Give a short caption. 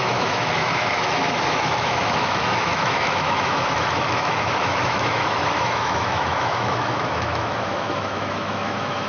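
Model 141/181-class diesel locomotives running along a model railway's track.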